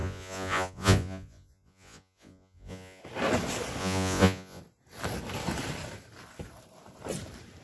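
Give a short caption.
Handling of a cardboard-sided shipping crate on a wooden pallet during unpacking.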